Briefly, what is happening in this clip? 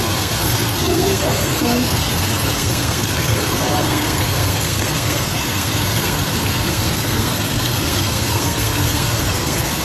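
Steady, even hiss of a stove's range-hood exhaust fan running.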